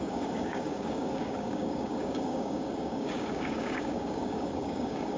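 Gas camp-stove burner running with a steady rushing hiss, a few faint ticks over it.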